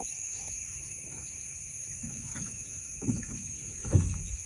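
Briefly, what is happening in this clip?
Steady high-pitched chorus of calling insects. It is broken by scattered soft knocks and thumps.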